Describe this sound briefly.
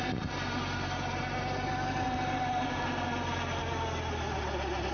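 Tractor-driven circular saw bench.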